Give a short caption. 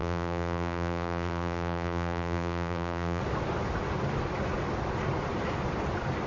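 Rain falling steadily, an even, unbroken wash of drops.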